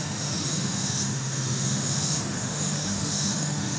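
Insects chirping in a steady chorus, with a high buzzing that swells and fades about once a second.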